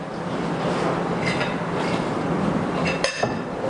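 Salad being mixed in a glass bowl: a steady mixing noise, with a spoon clinking against the glass a few times near the end.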